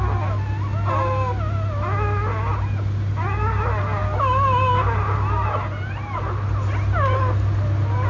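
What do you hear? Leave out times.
Newborn Labrador retriever puppies squeaking and whimpering in thin, high, wavering cries that come one after another and often overlap. A steady low hum runs underneath.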